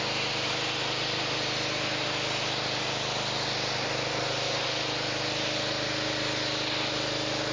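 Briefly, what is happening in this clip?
Pressure washer running steadily, its motor humming under the hiss of the water jet as it rinses soap foam off a car's paint.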